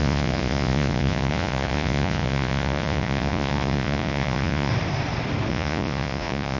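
Panavia Tornado's twin RB199 turbofan engines running on the ground: a steady, loud jet rumble and hiss that eases slightly in the second half.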